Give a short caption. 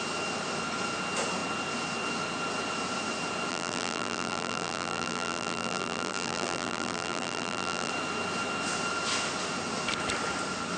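Steady whirring hiss of a running machine or fan with a faint high whine, unchanging throughout.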